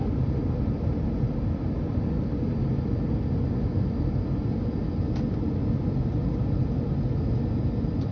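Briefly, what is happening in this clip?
Airbus A319 cabin noise from a window seat over the wing on descent to landing: a steady deep rumble of jet engines and airflow with a faint steady hum through it.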